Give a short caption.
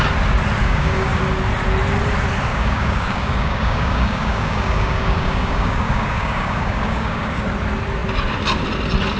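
Heavy earthmoving machinery running steadily with a low rumble and a faint wavering hum.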